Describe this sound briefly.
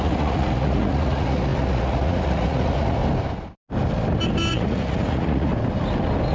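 Wind rush and road noise on a riding motorcycle's microphone, steady, over the Royal Enfield Hunter 350's single-cylinder engine.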